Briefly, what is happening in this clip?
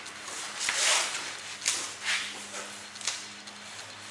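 Cardboard shipping box being opened by hand.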